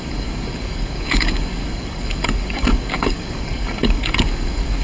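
Irregular light clicks and knocks on a plastic kayak, about eight of them over faint hiss, the sharpest a little over a second in.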